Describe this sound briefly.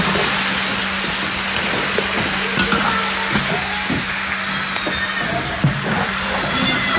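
Guinea fowl pieces sizzling as they fry in a large metal pan, stirred with a long metal spoon that scrapes and clicks against the pan now and then. A faint low steady hum runs underneath.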